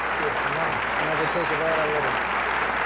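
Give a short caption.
A large audience applauding and cheering. The clapping starts suddenly and keeps up steadily, with shouts and whistles rising over it.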